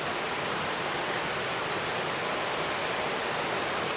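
Heavy thunderstorm downpour: rain falling hard and steadily as an even hiss, with no thunder or other sudden sounds.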